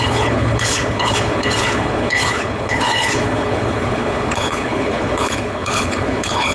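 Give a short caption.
Chopped onion and celery scraped out of a metal skillet into a foil pan of dressing.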